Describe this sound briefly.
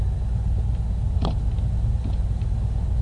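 Steady low background rumble.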